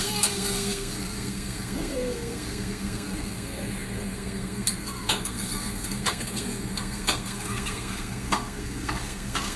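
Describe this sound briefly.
Food sizzling on a hibachi's flat steel griddle while a metal spatula scrapes and clacks against the plate.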